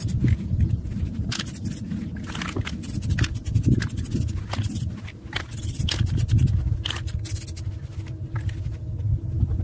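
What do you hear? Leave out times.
Aerosol can of Rust-Oleum plastic spray paint hissing in short, repeated bursts as parts are coated black, over an uneven low rumble.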